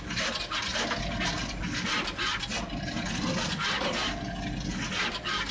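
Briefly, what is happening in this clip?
Juki pick-and-place machine running at full production speed.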